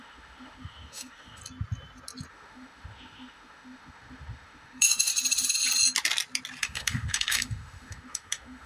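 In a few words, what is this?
candy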